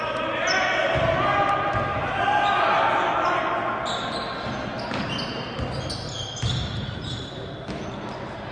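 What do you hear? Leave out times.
Basketball bouncing on a hardwood gym floor during live play, with players' and spectators' shouts echoing around the large hall.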